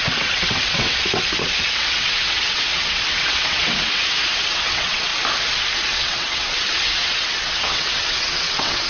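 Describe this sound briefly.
Chopped tomatoes and onions hitting hot oil in a frying pan and sizzling loudly, with a spoon knocking and scraping as they are stirred.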